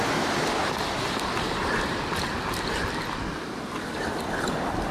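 Surf washing up a sandy beach, with wind buffeting the microphone: a steady rushing noise, with a few faint ticks about two to three seconds in.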